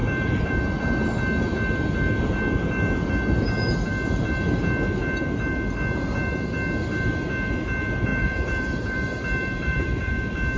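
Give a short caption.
Freight cars of a long train rolling past close by: a steady rumble and clatter of steel wheels on the rails, with a thin, steady high-pitched whine over it.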